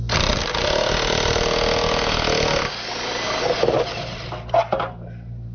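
Electric impact wrench hammering on the anode rod's hex head on top of a water heater, trying to break a stuck anode rod loose. A loud rattling burst starts about a third of a second in and lasts about two and a half seconds, then eases off for about a second, followed by a few sharp knocks near the end.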